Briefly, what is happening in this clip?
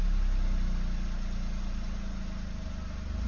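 Exhaust of a Suzuki MH34S Wagon R Stingray Turbo's 660 cc turbocharged three-cylinder engine through its stock muffler, heard at the tailpipe. It is revved up and falls back to idle several times.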